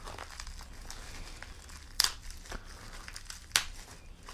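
Bubble-wrap pouch crinkling as hands handle and unwrap it, with two sharper crackles, about two seconds in and again near the end.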